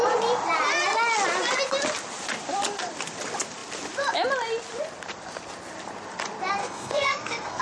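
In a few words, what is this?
children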